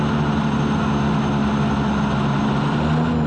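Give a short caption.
Unlimited hydroplane's Lycoming T55 turbine engine running loud, heard onboard, with a thin high whine over a dense rushing noise.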